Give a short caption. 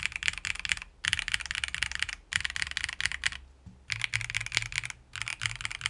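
Typing test on a stock Epomaker FirstBlood B67, a 65% gasket-mount mechanical keyboard with an acrylic case and polycarbonate keycaps.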